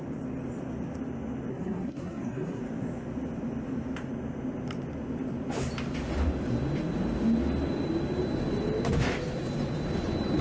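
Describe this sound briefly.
Interior of a Neoplan AN460LF dual-mode bus running on its Skoda electric drive.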